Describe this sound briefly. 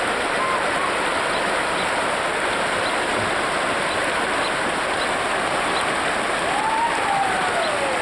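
River water rushing and rippling around a kayak in a steady wash.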